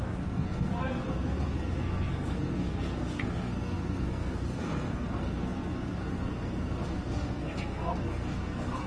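Outdoor field ambience: a steady low rumble of wind on the microphone, with faint, distant shouts from players on the pitch.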